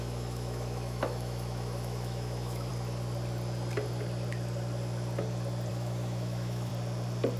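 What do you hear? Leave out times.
Aquarium pumps humming steadily with water running and bubbling in the tank, broken by a few faint knocks.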